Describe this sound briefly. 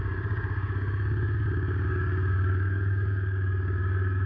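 Royal Enfield Meteor 350's single-cylinder engine running steadily as the motorcycle rides along.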